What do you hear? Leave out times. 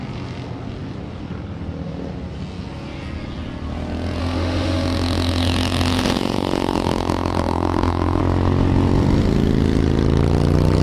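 Classic racing motorcycles on a dirt oval, several engines revving hard and passing close, their pitch sweeping up and down as the riders throttle off and on through the turn.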